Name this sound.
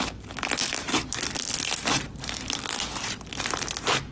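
slime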